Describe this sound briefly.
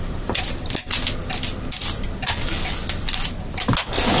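Small motorised cat toy clicking and ticking rapidly and irregularly across a wooden floor, with a faint steady high whine.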